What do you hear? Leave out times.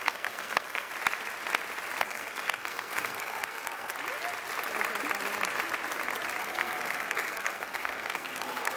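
Large audience applauding steadily, dense clapping throughout.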